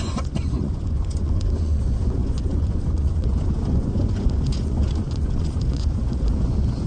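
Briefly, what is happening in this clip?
Car driving slowly on a gravel road, heard from inside the cabin: a steady low rumble of tyres and engine, with scattered clicks and ticks from loose stones under the wheels.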